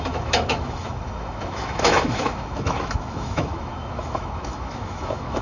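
Scattered light knocks and clicks of trailer-hitch hardware being handled, with a brief rustle about one and a half seconds in.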